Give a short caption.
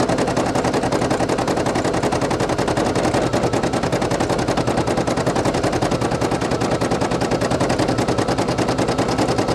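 Brother PE800 embroidery machine stitching at speed: a rapid, even rattle of needle strokes.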